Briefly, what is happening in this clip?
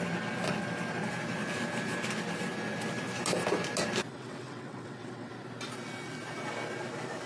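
Kitchen utensils clinking, tapping and scraping against a stainless steel bowl and a pan as a thick egg cream is strained through a mesh sieve and scraped out with a silicone spatula. Scattered sharp clicks throughout.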